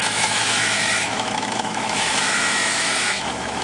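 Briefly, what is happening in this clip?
Drill press running with a disc wheel in its chuck: a steady motor hum.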